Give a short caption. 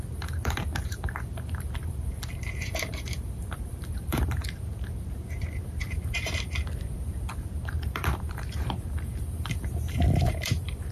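A cat crunching dry kibble: faint, irregular crunches and clicks, with a few sharper crunches now and then.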